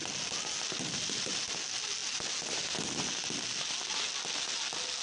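Fireworks display: a steady hissing crackle like rain, broken by sharp bangs of bursting shells about twice a second, some with a low boom.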